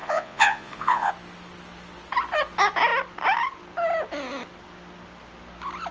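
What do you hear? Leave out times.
Blue-fronted amazon parrot vocalizing: a run of short squeaky calls that glide up and down in pitch, coming in three bursts with short pauses between them.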